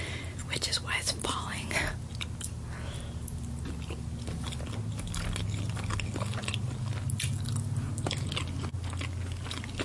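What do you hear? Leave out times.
Close-miked chewing of General Tso's chicken and white rice.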